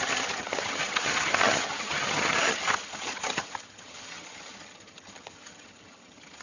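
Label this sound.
plastic wrap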